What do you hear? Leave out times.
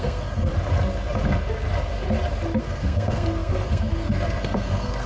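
Browned stewing beef, carrots, garlic and flour sizzling in a pan while being stirred, with irregular scrapes and knocks of the utensil against the pan. The flour is being cooked out before the stock goes in for the gravy.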